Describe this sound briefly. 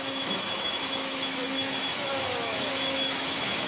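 Steady industrial hall noise: machinery and ventilation running continuously, with a few steady whines over it and a low hum that pulses on and off.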